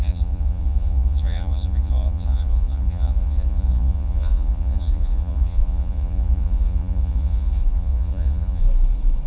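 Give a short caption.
Steady low rumble of a car's engine and tyres heard inside the cabin while driving along at a constant pace, with quiet voices coming and going over it.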